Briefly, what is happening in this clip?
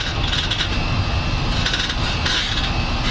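Steady engine and wind noise aboard a moving harbor tour boat, with indistinct voices in the background.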